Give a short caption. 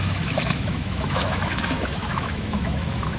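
Macaques swimming in a river: water splashing and lapping around them, with a few sharp splashes.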